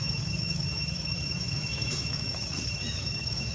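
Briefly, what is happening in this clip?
Insects droning at a steady high pitch, with a steady low rumble underneath.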